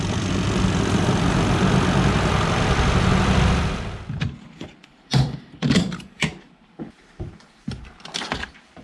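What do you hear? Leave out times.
Portable twin-tub washing machine's spin dryer: the lid knocks shut.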